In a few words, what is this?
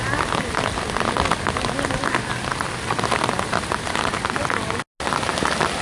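rain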